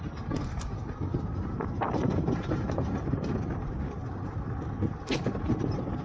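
E-bike rolling along a cracked asphalt path: a steady low rumble from the tyres and the ride, broken by a few sharp knocks and rattles as the bike goes over cracks, the loudest about one and a half seconds in and another about five seconds in.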